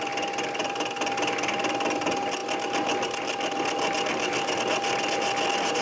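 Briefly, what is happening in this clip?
Metal lathe turning a cast steam-engine column with a carbide tool.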